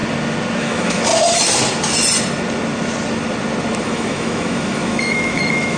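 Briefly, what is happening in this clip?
Steady low hum of a UV laser marking machine.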